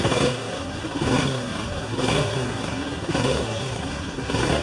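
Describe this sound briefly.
Yamaha Serow 250's single-cylinder engine starting up, running at idle.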